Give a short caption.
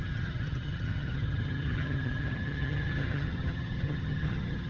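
Honda NC750X motorcycle's parallel-twin engine running steadily at road speed, mixed with wind noise on the microphone.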